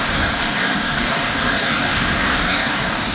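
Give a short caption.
Eurocopter EC135 rescue helicopter starting up.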